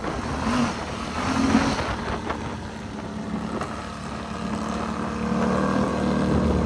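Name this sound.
ATV engine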